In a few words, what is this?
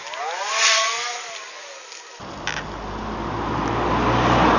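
traffic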